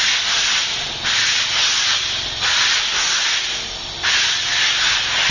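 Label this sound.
hiss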